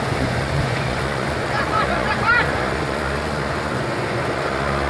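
Outdoor football-pitch ambience: steady wind noise on the microphone over a low hum, with a brief shout from the pitch about two and a half seconds in.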